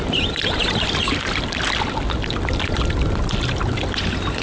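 Sea water splashing and trickling around small boats moving through light chop: many short irregular splashes over a steady low rumble.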